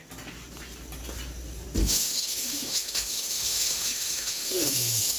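Kitchen tap turned on about two seconds in with a knock, then water running steadily into the sink.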